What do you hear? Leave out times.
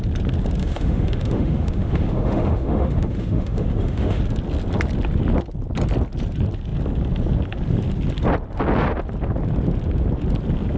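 Mountain bike descending a dirt forest trail at speed: continuous wind buffeting on the action camera's microphone and tyres rolling on dirt, with frequent knocks and rattles as the bike goes over bumps.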